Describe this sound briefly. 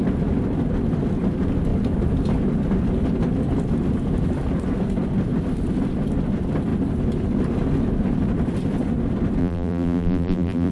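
Rail bike rolling along old, overgrown railway track: a loud, steady rumble and rattle of its running gear on the rails.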